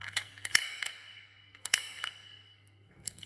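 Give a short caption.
Hard plastic candy toys being handled: short clusters of clicks and taps.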